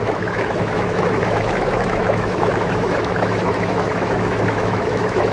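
Minn Kota 50 lb thrust electric trolling motor running steadily at speed with a low, even hum, over the rush and splash of water in the wake behind the canoe.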